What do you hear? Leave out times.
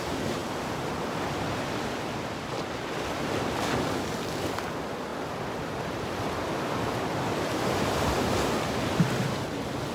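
Ocean surf washing and breaking over a rocky shoreline: a steady, surging rush of waves.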